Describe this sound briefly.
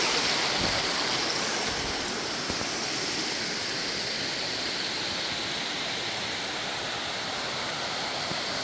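Steady rushing water of a waterfall.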